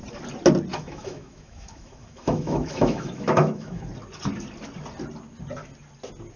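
Seawater sloshing and slapping against a small boat's hull in irregular splashes, with a sharp slap about half a second in and the loudest run of splashes from about two to three and a half seconds in.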